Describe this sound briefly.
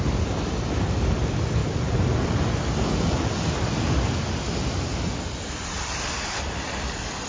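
Water from a garden hose spraying onto the hot embers of a biochar pit, with a steady hiss of spray and steam as the charcoal is quenched.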